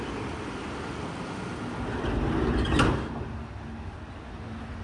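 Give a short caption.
Road traffic.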